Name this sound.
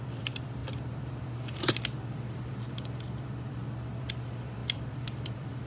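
mortise lock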